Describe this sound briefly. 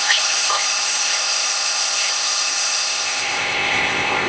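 Electric pressure washer running steadily: a motor-and-pump hum with water spray hissing against a radiator core, and a few light clicks.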